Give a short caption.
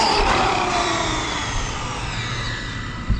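Whine of an RC truck's Hobbywing XeRun XR8 brushless power system (G3 motor) at speed on a full-throttle speed run.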